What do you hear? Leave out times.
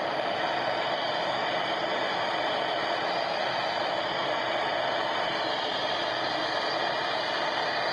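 Brass petrol blowlamp burning with a steady hiss, its flame aimed at a brake drum's hub to heat the seized drum free.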